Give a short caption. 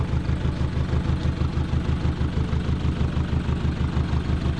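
Toyota Hilux engine idling with a steady, rhythmic exhaust pulse while it pours white smoke, a sign of a blown head gasket or a damaged piston, as the owners think.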